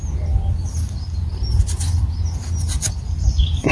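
Fingers rubbing and crackling soil off a small dug-up metal find, over a steady low wind rumble on the microphone. A sharp click sounds near the end, followed by a short bird chirp.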